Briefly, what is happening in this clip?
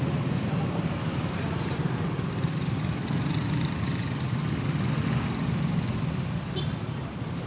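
Steady low rumble of motorcycle and car engines in slow, congested city traffic, heard from among the motorbikes.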